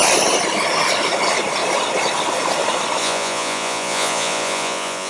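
100,000 BTU high-pressure propane wok burner running at high flame with the adjustable regulator at maximum pressure: a steady rushing of burning gas.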